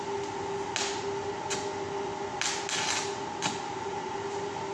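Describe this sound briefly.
Electric arc welding a round steel wire grill grate.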